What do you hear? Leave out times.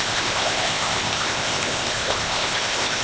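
Shallow rocky stream running over and between stones: a steady rush of flowing water with small splashes and trickles throughout.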